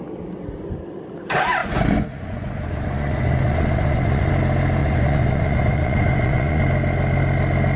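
First-generation Dodge Ram's 5.9 L Cummins inline-six diesel starting cold: a brief loud flare about a second in, then a steady idle that grows a little louder, with a faint high whine over the low engine note.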